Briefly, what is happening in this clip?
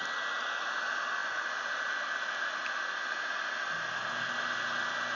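Electric heat gun blowing steadily, held over iron nitrate stain on curly maple to heat it darker.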